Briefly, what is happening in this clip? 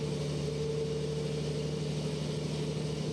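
Mercedes OM447h six-cylinder diesel and ZF 5HP-500 automatic gearbox of a 1994 Mercedes O405N city bus, heard from inside the passenger cabin while the bus drives at steady speed. It is a continuous, even drone with two steady held tones, one low and one higher.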